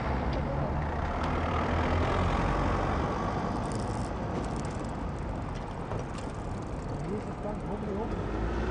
Berlin: Vermessungspunkt Maybachufer / Bürknerstraße - Klangvermessung Kreuzkölln ::: 26.08.2011 ::: 21:30
26 August, 21:30